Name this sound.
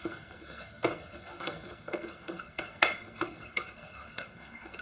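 spoon stirring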